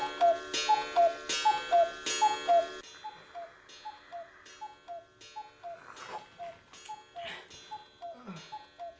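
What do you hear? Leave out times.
Cuckoo clock calling its falling two-note "cuckoo" over and over, loud over a ringing chime.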